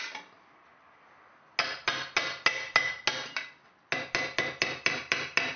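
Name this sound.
hammer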